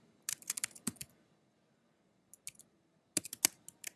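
Computer keyboard keys clicking in three short bursts of typing, each a quick run of sharp taps.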